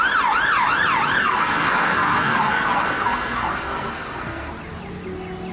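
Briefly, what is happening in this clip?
An emergency-vehicle siren on a fast yelp.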